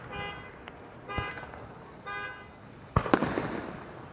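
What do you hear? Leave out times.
Aerial fireworks shells bursting overhead.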